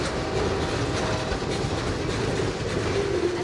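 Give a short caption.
Loaded railroad flatcars of a long freight train rolling past close by: a steady, loud rumble of steel wheels on rail with repeated clacks over the rail joints.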